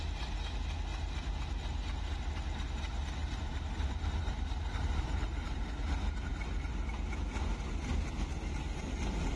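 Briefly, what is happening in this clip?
Twin WDM-3D diesel-electric locomotives' ALCO engines running under power as they pull an express train away from the station and pass close by, with a deep, steady rumble.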